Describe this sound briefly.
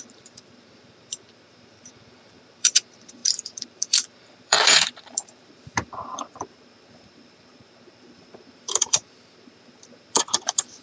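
Sharp metallic clicks and clinks of a Yale dimple padlock and its key being handled: the key going into the keyway and the lock being turned over in the hands, with brief jingles of keys.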